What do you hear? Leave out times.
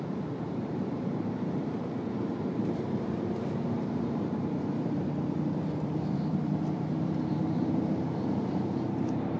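Cabin sound of a 2012 Jeep Grand Cherokee SRT8 on track: its 6.4-litre HEMI V8 pulling under throttle, mixed with wind and tyre noise. The engine note rises slowly as the car gains speed down a straight.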